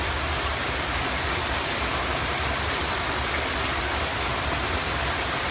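Steady rain falling on the ground and patio, an even hiss with faint scattered drop taps.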